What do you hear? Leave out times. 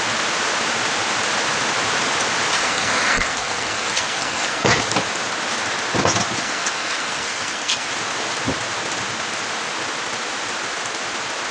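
Steady hiss of background noise, broken by a few sharp knocks and clicks of steel fence parts being handled on a wooden workbench.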